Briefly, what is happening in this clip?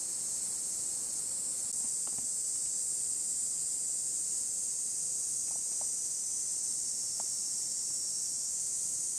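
A chorus of cicadas in one continuous, high-pitched drone that holds steady without pauses.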